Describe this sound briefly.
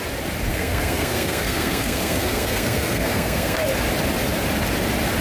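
Wind buffeting a handheld camera's microphone outdoors: a steady rushing noise with an uneven low rumble, broken by a few faint ticks.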